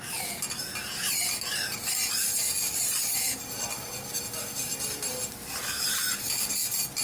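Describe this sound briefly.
Metal spatulas scraping, tapping and stirring on a teppanyaki hot plate, with food sizzling.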